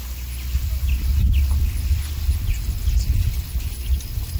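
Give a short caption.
Outdoor ambience: a low, gusting wind rumble on the microphone, with a few scattered footsteps and rustles through the garden plants.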